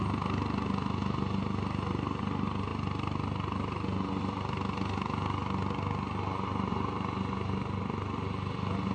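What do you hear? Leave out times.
Helicopter's engines and rotors running steadily on the ground, a loud even hum that holds without change.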